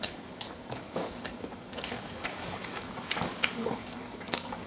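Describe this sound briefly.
Close mouth sounds of people chewing bites of cooked tiger prawn: soft smacking with irregular small crunches and clicks.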